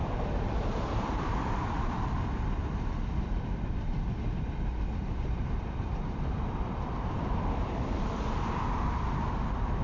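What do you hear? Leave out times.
Steady rolling rumble of a train hauled by a 3ES4K electric locomotive passing at a distance.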